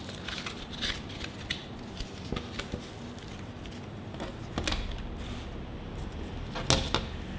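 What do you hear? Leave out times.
Hands opening a card-backed plastic blister pack.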